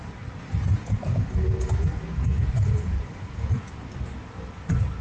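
Computer keyboard typing: a run of quiet, uneven key taps, then a single sharper keystroke near the end.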